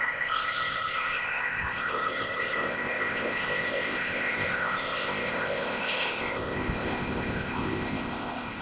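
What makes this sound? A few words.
freight train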